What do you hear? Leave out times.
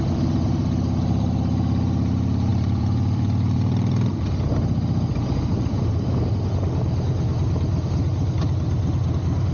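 Harley-Davidson Softail Heritage Classic's V-twin engine and exhaust running under way, a deep, steady rumble.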